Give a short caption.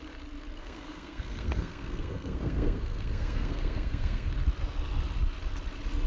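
Wind buffeting a chest-mounted action camera's microphone as a Pivot Mach 429 Carbon mountain bike rolls fast over dirt and rocky singletrack, with tyre noise and scattered clicks and rattles from the bike over bumps.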